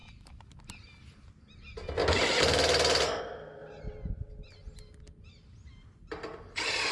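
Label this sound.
impact driver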